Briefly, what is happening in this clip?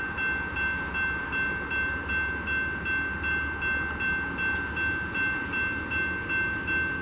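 Railroad crossing bell ringing steadily over the low rumble of an approaching BNSF freight train's diesel locomotives.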